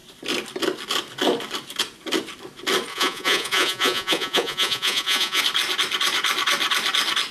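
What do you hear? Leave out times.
Sandpaper rubbed quickly back and forth by hand over the edge of a woofer cone, rasping off the remains of the old foam surround and glue. It comes in three spells of fast strokes, with short pauses between them.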